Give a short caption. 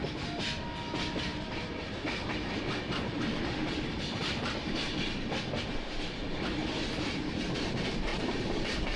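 Hemkunt Express passenger train running, its wheels clacking over the rail joints.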